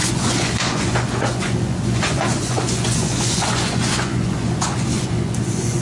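Sheets of paper handled on a wooden table: a printed page is slid away and the next one laid down, with scattered soft rustles and light taps over a steady low hum.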